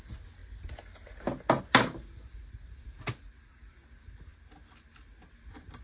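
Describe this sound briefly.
Cordless drill-driver toe-screwing a wooden stud.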